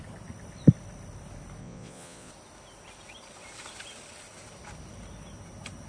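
Two light knocks, then one short sharp thump about half a second in, over a faint steady outdoor background with a thin high whine.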